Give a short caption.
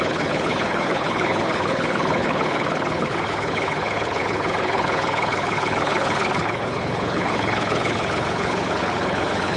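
Engine idling steadily, like a tractor engine.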